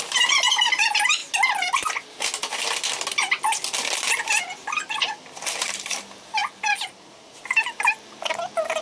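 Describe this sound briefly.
Brown paper bag and plastic-wrapped items rustling and crinkling in irregular bursts as things are pulled out and handled.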